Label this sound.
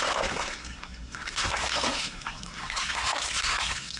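fish splashing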